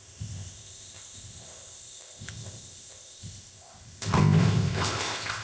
Resonant spaces (wells) activated with the droping of small rocks. Recorded with a pair of stereo matched primo 172 mics into a SD mixpre6.
Portugal, 9 August 2017, 11:20